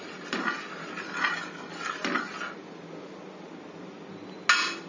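Metal spoon scraping and tapping on a cast-iron griddle while spreading ghee: three short bouts of scraping in the first three seconds, then one sharp clink near the end.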